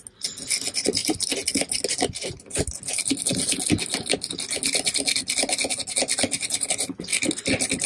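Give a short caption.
A metal lock pick raked back and forth against the pin tumblers in the keyway of a Master Lock No. 3 padlock, a fast scratchy rasp of many small strokes.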